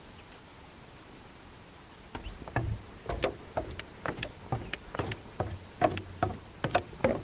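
Footsteps in sneakers going down wooden stairs: short hollow knocks on the boards, about two or three a second, starting a couple of seconds in after a quiet stretch.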